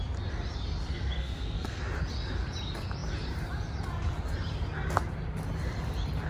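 Outdoor woodland ambience: birds chirping here and there over a steady low rumble, with a single sharp tap a little past four and a half seconds in.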